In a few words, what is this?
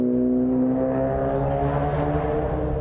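car engine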